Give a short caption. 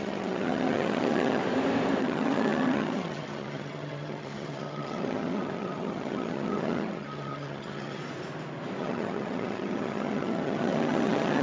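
Diesel engine of a Condor garbage truck with an Amrep HX-450 automated side loader, revving up and down over and over while it works the carts. A steady beeping alarm sounds in several stretches, and there are a few short high hisses.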